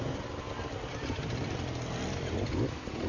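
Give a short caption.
Several off-road dirt bike engines revving up and down unevenly as riders pick their way up a steep rock climb, with spectators' voices mixed in.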